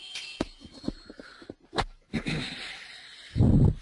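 Scattered sharp clicks and dull low thumps close to the microphone, the sharpest click about two seconds in and a louder, longer low thump near the end.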